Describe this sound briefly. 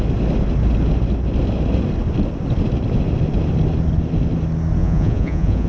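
A vehicle driving, its engine and road noise buried under heavy wind buffeting on the microphone.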